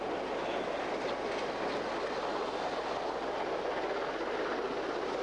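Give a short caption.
Two preserved BR Class 24 diesel locomotives running past at close range: a steady mechanical rumble with the wheels clicking on the rails.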